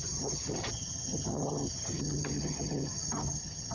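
Brazing torch flame hissing steadily against a copper refrigerant joint, with a few faint clicks.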